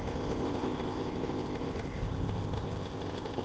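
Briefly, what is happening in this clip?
Motorbike engine running at a steady cruising speed along a paved road, with road and wind noise.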